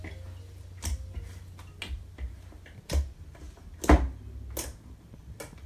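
Thick, slightly sticky homemade glue slime being squeezed and kneaded by hand, giving short, sharp pops and squelches at irregular intervals about once a second, the loudest about three and a half seconds in.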